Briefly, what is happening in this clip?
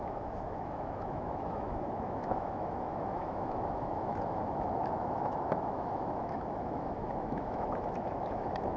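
Wind buffeting the microphone and water sloshing against a kayak's hull: a steady rush.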